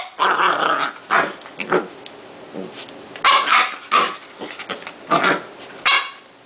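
Corgi puppy barking in a string of short, loud barks, excited play after a bath, with one longer bark-growl near the start. The barks stop about six seconds in.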